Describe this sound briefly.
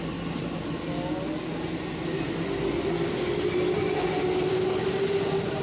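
Keihan 2200 series electric train moving off along the platform.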